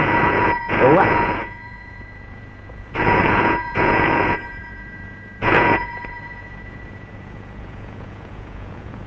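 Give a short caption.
Red rotary-dial desk telephone's bell ringing in pairs of short rings.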